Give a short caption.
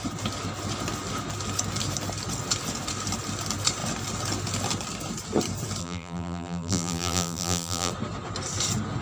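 Wire whisk beating an egg into donut dough by hand in a stainless steel bowl. The wires scrape continuously against the metal, with frequent sharp clinks.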